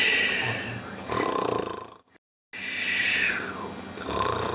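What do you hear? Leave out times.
A person acting out snoring: about four drawn-out snoring breaths, some rattling and some hissing.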